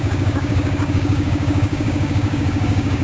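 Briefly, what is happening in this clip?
Bandsaw mill's engine running steadily at idle, a low even drone with a fast pulsing beat.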